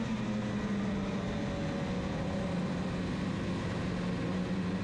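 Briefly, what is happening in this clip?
Two-stroke race motorcycle fitted with Martin Johnson expansion-chamber pipes, heard from onboard while it laps a circuit. The engine note climbs as it accelerates and drops quickly at each upshift, falls away for a while as it slows for a corner.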